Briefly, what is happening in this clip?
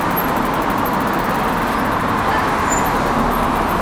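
Steady traffic noise from a busy multi-lane urban ring road, a continuous rush of tyres and engines, with short high chirps scattered through it.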